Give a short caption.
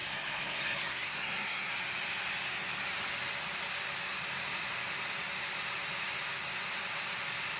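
A-10C Thunderbolt II's TF34 turbofan engines running during hot-pit refuelling.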